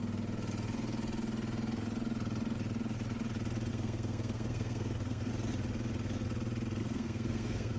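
Honda CRF450 dirt bike's single-cylinder four-stroke engine idling steadily.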